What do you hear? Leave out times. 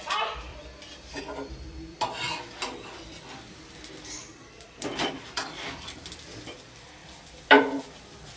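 A utensil scraping and clinking against an iron tawa while a paratha is oiled and flipped, over a light sizzle of frying.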